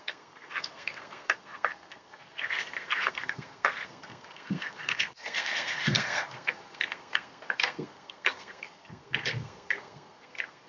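Paper Rubik's cube being turned by hand: a quick, irregular run of soft clicks and papery rustles as its layers are twisted, with a longer scratchy rustle about five seconds in.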